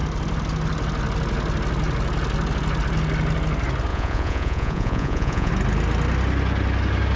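Ursus C-360 tractor's four-cylinder diesel engine running steadily as the tractor drives, growing a little louder and deeper about five and a half seconds in.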